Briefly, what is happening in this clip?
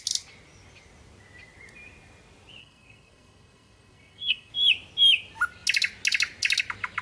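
Common nightingale singing: phrases of sharp repeated notes and clear whistles, several of them running into a fast, dry rattling trill, with short pauses between phrases.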